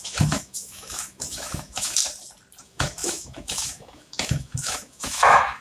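Sticky homemade PVA-glue slime being pulled and scraped off the sides of a plastic bowl by hand: irregular squelching and sticky crackling, with one louder sound near the end.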